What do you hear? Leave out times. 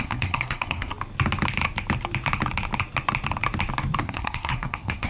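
Typing on a modded Akko 5075S mechanical keyboard with Gateron Milky Yellow linear switches: fast runs of keystrokes with a 'creamy' clack, broken by a few short pauses.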